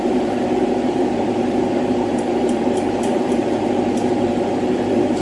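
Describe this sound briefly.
Steady rushing of a lampworking bench torch flame.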